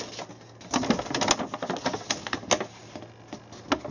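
A folded paper instruction leaflet being unfolded and leafed through: crisp paper rustling with irregular sharp crackles.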